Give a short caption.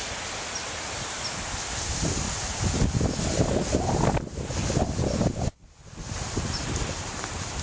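Wind gusting across the microphone: a rough, rumbling rush that comes and goes.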